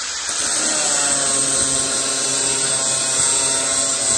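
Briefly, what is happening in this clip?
Electric angle grinder cutting a steel sheet along a straightedge: a steady motor whine with a loud hiss from the disc in the metal.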